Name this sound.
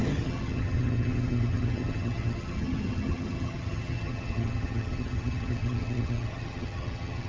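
car engine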